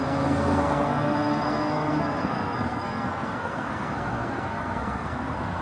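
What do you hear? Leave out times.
City street traffic: cars and buses running past steadily.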